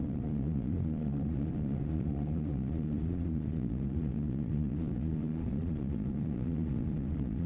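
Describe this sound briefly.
Boeing 787-8's Rolls-Royce Trent 1000 engines and airframe heard from inside the cabin during the takeoff roll: a steady, loud, deep rumble.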